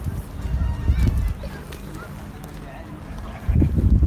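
Beni Guil sheep in a crowded pen, one giving a long low bleat about two seconds in, over the low thumps and shuffling of the flock. A loud voice cuts in near the end.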